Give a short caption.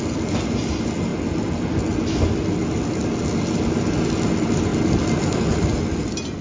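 Arc welding of the circumferential seam on a steel gas cylinder as it turns in a fixture: a steady crackling sizzle from the arc, with a few sharp clicks and clinks.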